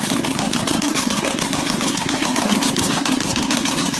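Stuart Turner Sandhurst model gas engine running steadily, with a rapid, even beat over a steady low hum.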